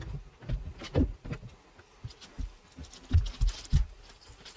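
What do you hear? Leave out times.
Scattered knocks, taps and shuffling as a person kneels and moves about inside a wooden whelping box, handling PVC pipe, with brief quiet gaps between. A few knocks stand out.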